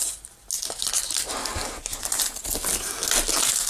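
Clear plastic shrink-wrap being torn and peeled off a cardboard product box, crinkling and crackling, with a few sharper, louder crackles about three seconds in.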